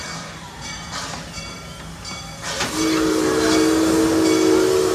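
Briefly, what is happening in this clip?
Chime steam whistle of a small propane-fired park steam locomotive, sounding a chord in long held blasts broken by a few short pauses, loudest just before the last blast, with steam hissing all the way through.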